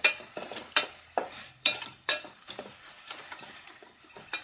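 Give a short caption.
Wooden spatula stirring rice flakes in hot jaggery syrup in an aluminium pot, scraping and knocking against the pot in quick, irregular strokes over a light sizzle.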